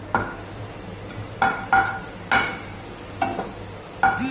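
Wooden spatula knocking and scraping against a nonstick frying pan about seven times, the pan ringing briefly after each knock, while a piece of butter melts and starts to foam with a faint sizzle. A brief buzzing tone comes right at the end.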